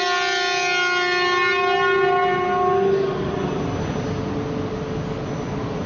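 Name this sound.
train horn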